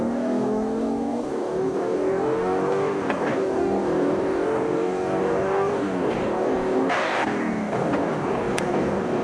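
1966 Plymouth Satellite's 426 Hemi V8 accelerating hard down a drag strip, running up through a four-speed manual. The pitch climbs and drops back at each upshift, about three times, with a brief rush of noise about three-quarters of the way through.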